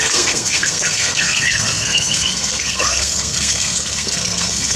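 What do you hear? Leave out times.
Bulbuls chirping and calling in an aviary.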